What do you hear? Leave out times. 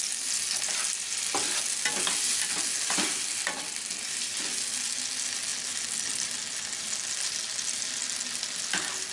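Diced tomatoes sizzling in butter in a nonstick frying pan, stirred with a spatula that scrapes and taps against the pan.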